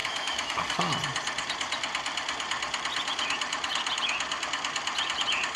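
Small electric motor and gearing of a miniature homemade concrete mixer turning its drum, a steady fast buzz.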